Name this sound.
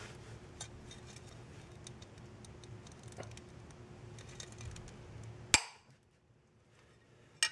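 glass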